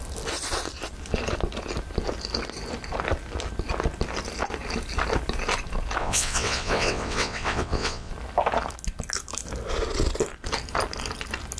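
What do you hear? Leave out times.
Close-miked eating sounds: biting through a whole seaweed-wrapped cheese gimbap and chewing it, with many short sticky, wet mouth clicks. The roll has no vegetables inside, so the chewing is soft rather than crisp.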